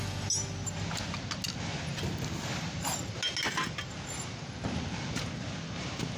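Scattered sharp metallic clinks and taps over a steady background hiss, with a quick cluster of them about three to three and a half seconds in.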